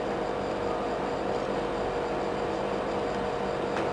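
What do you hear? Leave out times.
Steady mechanical hum throughout.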